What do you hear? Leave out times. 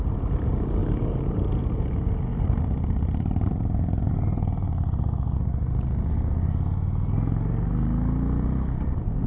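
Indian Chief Springfield Dark Horse's 111-cubic-inch V-twin running under way, heard from the rider's seat with wind buffeting the microphone.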